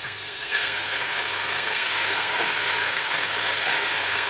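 Ginger and garlic paste sizzling in hot oil with fried onions in a steel pot, stirred with a wooden spatula. The steady hiss grows louder a little under a second in.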